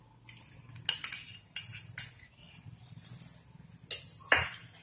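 Utensils clinking and scraping against a steel pan as curd is scraped in: a string of short, sharp clinks, the loudest about four and a half seconds in, over a faint steady low hum.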